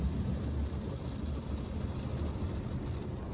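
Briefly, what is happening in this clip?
Istobal M'Start rollover car wash's rotating carlite brushes scrubbing along the wet car, heard from inside the cabin: a steady low rumble and swish.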